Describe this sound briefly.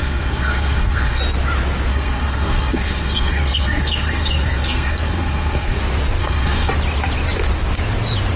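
Outdoor ambience of birds chirping, short repeated notes in quick runs, over a steady low background rumble.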